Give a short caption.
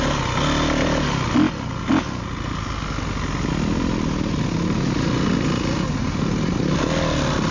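Dirt bike engine revving up and down as it is ridden around the track, its pitch rising and falling with the throttle.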